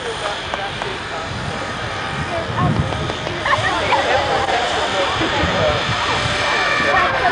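A steady engine drone that builds gradually over several seconds, with scattered voices of a group chatting over it.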